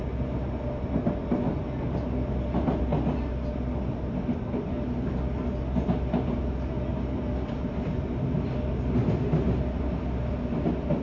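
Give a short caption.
Running sound of a Yokohama Municipal Subway 3000A train with Mitsubishi GTO-VVVF traction: a steady rumble of wheels on rail under a steady hum.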